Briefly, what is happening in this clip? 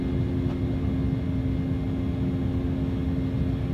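Cabin noise inside an Embraer 190 climbing after takeoff: the steady drone of its General Electric CF34-10E turbofan engines over a low rumble.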